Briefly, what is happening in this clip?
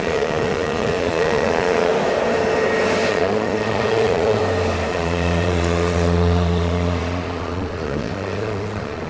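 Airbus A321neo's CFM LEAP-1A turbofan engines running at taxi power: a steady jet whine with a held tone over a rushing hiss.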